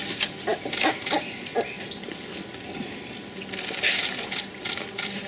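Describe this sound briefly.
Giant otters chewing and crunching armoured acari catfish: irregular wet cracks and clicks as teeth break through the fish's bony plates. Short high chirps sound now and then.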